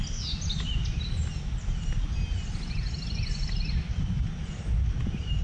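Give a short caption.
Several songbirds singing and chirping in short rising and falling notes.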